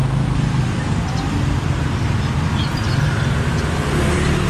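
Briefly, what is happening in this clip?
Steady roadside traffic noise of passing motor vehicles.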